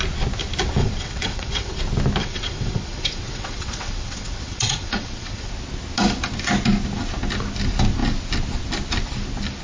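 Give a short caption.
Hand screwdriver turning the partially threaded mounting screws of an Arctic i11 CPU cooler: scattered small metallic clicks and ticks at irregular intervals, a few of them sharper.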